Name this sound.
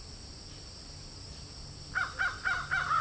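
animal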